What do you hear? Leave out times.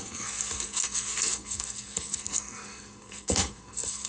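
Cardboard boxes being handled: scraping, rustling and knocking of cardboard as small boxes are lifted out of a large shipping carton.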